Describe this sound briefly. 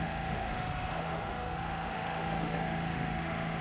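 An engine on the boat running steadily at an even speed, a constant drone with a steady higher hum over it.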